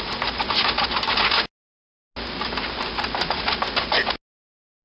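Wooden spatula scraping and knocking in a frying pan as eggs are scrambled, a run of quick clicks and scrapes. The sound drops out completely twice, each time for under a second.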